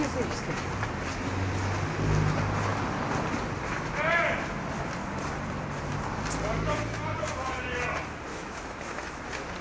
Graefestraße, Berlin, Deutschland - Soundwalk Graefestrasse
Soundwalk: Along Graefestrasse until Planufer
Friday afternoon, sunny (0° - 3° degree)
Entlang der Graefestrasse bis Planufer
Freitag Nachmittag, sonnig (0° - 3° Grad)
Recorder / Aufnahmegerät: Zoom H2n
Mikrophones: Soundman OKM II Klassik solo